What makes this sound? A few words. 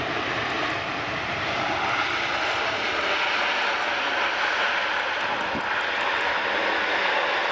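jet airliner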